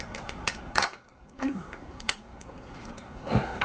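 King crab leg shell cracking and snapping as it is broken apart by hand: a series of sharp cracks, the loudest about a second in.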